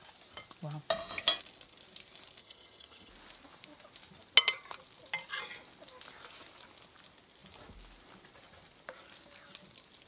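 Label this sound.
utensils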